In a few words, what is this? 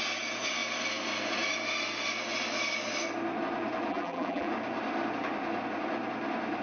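bandsaw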